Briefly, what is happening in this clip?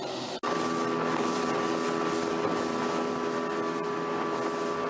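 Water and wind rushing as a boat runs hard through spray.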